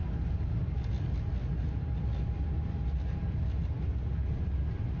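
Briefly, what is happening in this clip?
Boeing 777-300ER's GE90 engines at takeoff thrust, heard from inside the cabin during the takeoff roll.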